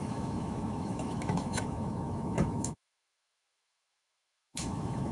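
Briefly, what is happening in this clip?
Sparse small clicks and handling noise from fingers peeling the backing off a paper-backed foam adhesive dot, over a steady hiss with a faint hum tone.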